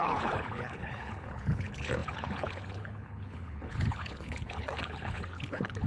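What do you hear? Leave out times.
Kayak paddle strokes splashing and dripping in river water, irregular.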